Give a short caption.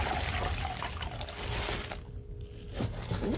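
Soaked perilla leaves being wrung out by hand in plastic gloves over a steel bowl: water dribbling and splashing back into the bowl, with the gloves crinkling.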